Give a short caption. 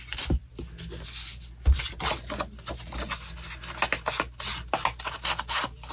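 Ink blending tool being rubbed in quick, irregular strokes along the edges of paper pockets, a soft scratchy brushing on the paper, with a few soft knocks now and then.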